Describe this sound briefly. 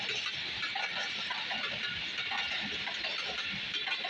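Passenger train coaches rolling past on the track: a steady hiss and rumble of steel wheels on the rails with irregular clatter and knocks.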